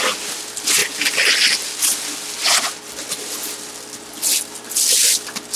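Plastic bag crinkling and rustling in irregular bursts as a full-size football helmet is pulled out of it by hand.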